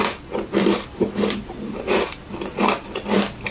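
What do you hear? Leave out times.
Close-miked biting and chewing of powder-coated ice chunks.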